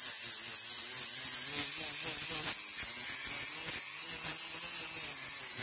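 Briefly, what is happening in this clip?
Sandpaper rubbed by hand over an aluminium grinder housing in quick, even strokes.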